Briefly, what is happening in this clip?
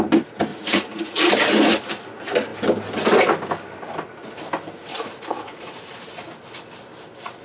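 Handling noise from boxes being moved and arranged on a table: irregular knocks, taps and rubbing.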